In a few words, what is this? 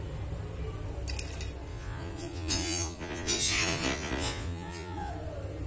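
metal utensils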